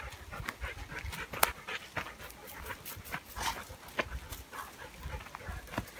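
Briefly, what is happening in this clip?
A dog panting rapidly and rhythmically through the whole stretch.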